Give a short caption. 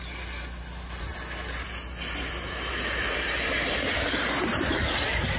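Wind gusting on a phone microphone as a rushing, rumbling noise.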